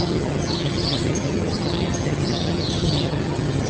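Small birds chirping again and again, short high falling chirps, over a steady low hum; one low thump about three seconds in.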